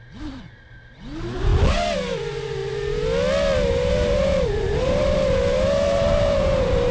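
FPV model aircraft's motors and propellers spooling up about a second in with a rising whine, then holding a steady whine that wavers up and down with the throttle in flight. Wind rumbles on the microphone underneath.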